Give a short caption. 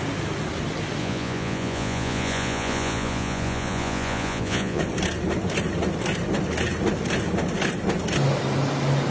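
Matchstick factory machinery running: a steady mechanical din from the vibrating sieve tray and cleated conveyor carrying wooden match splints.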